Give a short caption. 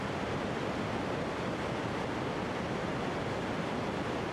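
Merced River rushing fast and loud over rocks, a steady, unbroken roar of white water.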